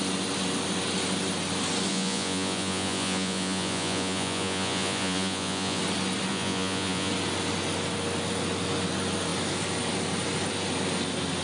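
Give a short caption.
Small propeller airplane's engine droning steadily, heard inside the cockpit.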